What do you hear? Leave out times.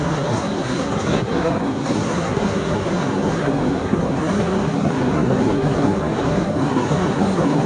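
Steady wind rush over the microphone.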